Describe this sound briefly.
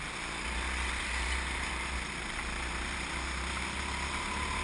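Go-kart's small petrol engine running under the driver as the kart laps, its pitch rising and falling with the throttle through the corners. A heavy low rumble comes and goes from wind buffeting the onboard microphone.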